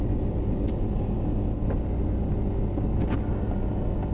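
Steady low rumble of background noise, with a few faint ticks from electrical wires being handled and twisted together.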